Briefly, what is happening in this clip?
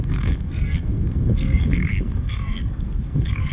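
Wind buffeting the microphone.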